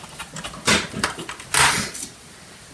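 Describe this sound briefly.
Hands rubbing and pressing on the plastic underside of a Dell Latitude E6430 laptop as the bottom cover is fitted, with a few sharp plastic clicks.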